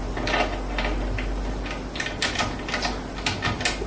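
Light, irregular clicks and ticks as a metal ceiling spacer is screwed by hand onto a threaded stud, the spacer and stud tapping together; the ticks come more thickly in the second half.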